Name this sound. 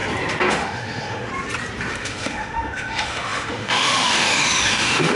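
electric drill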